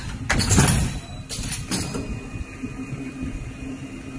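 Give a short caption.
Automatic rotary spout-pouch filling machine running: a steady low hum, with two clusters of short hissing and clattering bursts as its pneumatic filling and sealing heads cycle.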